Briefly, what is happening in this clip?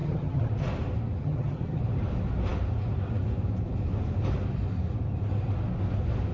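Funicular car running downhill on its rails through a tunnel.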